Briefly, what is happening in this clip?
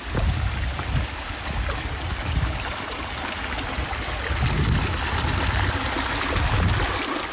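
A mountain stream rushing steadily, with irregular low thuds underneath.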